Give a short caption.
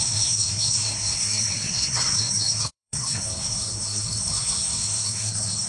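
Evening insect chorus of crickets chirping steadily in a dense, high-pitched pulsing trill, over a low steady hum.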